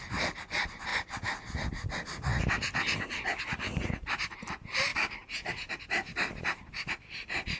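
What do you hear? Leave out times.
A girl imitating a dog, panting rapidly with her tongue out close to the microphone.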